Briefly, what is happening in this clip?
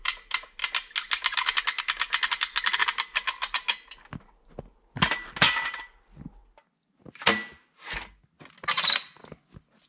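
Scattered knocks, clunks and short scrapes from a log being turned with a cant hook and an Alaskan chainsaw mill's metal frame being handled.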